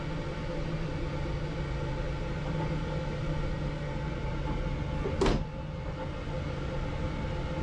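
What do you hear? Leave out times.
Keisei Skyliner limited-express train running at speed, heard from inside its small toilet compartment: a steady rumble with a low hum. About seven sharp knocks or rattles come at irregular moments.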